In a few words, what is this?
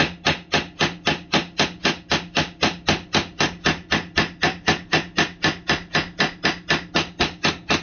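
hammer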